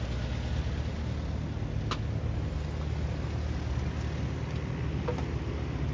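A steady low mechanical drone with a constant hum, which sets in abruptly just before and holds level throughout; a single sharp click sounds about one and a half seconds in.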